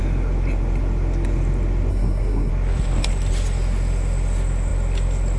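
Steady low rumble of wind on the microphone, with a few sharp clicks. A thin high steady tone comes in about halfway.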